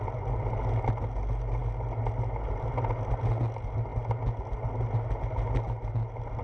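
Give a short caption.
Loud, steady wind noise buffeting a handlebar-mounted GoPro Hero 4 on a moving bicycle, a deep fluctuating rumble mixed with tyre and road vibration from the path.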